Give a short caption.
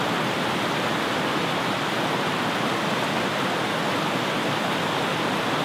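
A small waterfall's white water cascading over rocks: a steady rush.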